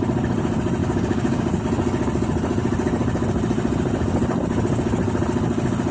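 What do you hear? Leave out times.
Engine of a motorized outrigger boat running steadily as the boat travels, an even drone that does not change.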